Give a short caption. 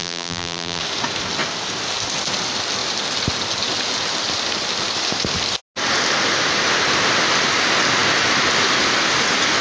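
Steady rain falling on a street, a continuous even hiss.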